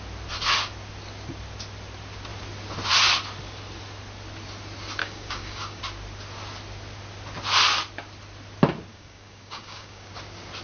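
Kitchen handling noises of pizza topping. Three short scraping rustles come about a half, three and seven and a half seconds in, with light clicks of a spoon and sauce bowl in between. A sharp knock comes about eight and a half seconds in, all over a steady hiss.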